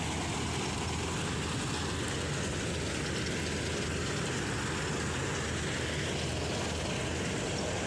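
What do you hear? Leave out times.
Surindera 930 combine harvester running steadily while cutting and threshing ripe paddy: engine and machinery as one loud, unbroken noise.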